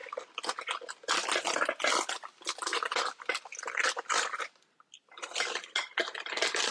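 A small jar of Dolce Vita seasoning being shaken and tapped over a glass bowl: a quick run of rattling shakes and light clinks, with a short pause about four and a half seconds in. The seasoning is stubborn to come out of the jar.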